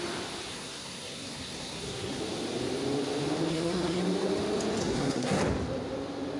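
Moscow metro 81-717/714 'Nomernoy' train pulling away from the platform, heard from inside the car: a steady running rumble, with the traction motors' whine rising in pitch as it gathers speed from about two seconds in. A short run of sharp clicks comes between four and five seconds in.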